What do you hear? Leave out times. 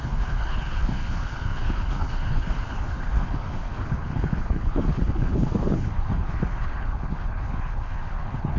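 Wind rumbling on the microphone, with the steady whine of a small quadcopter drone's propellers as it flies around.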